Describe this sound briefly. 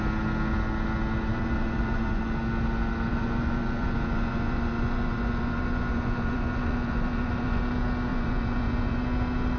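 1988 Kawasaki GTO 125's two-stroke single-cylinder engine running at high revs at near full throttle, its pitch rising slowly as the bike gains speed toward its top speed. Heavy wind rumble on the microphone runs under it.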